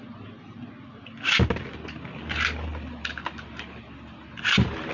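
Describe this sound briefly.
Metal Beyblade spinning tops clashing and scraping in a plastic stadium.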